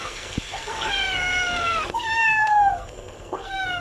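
Kittens meowing: a string of high-pitched meows, each about a second long and falling in pitch, one after another with short gaps.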